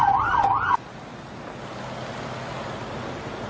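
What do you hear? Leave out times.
Police siren on a fast yelp.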